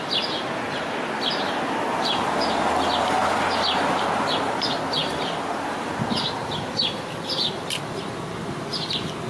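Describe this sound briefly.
Steady outdoor chirping.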